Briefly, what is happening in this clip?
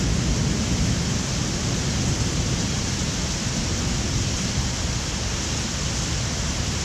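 Steady hiss of heavy thunderstorm rain over a low rumble.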